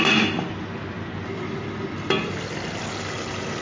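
A metal lid clatters twice as it is set on a metal cooking pot, then tomatoes frying in oil sizzle softly and steadily, with one sharp click about two seconds in.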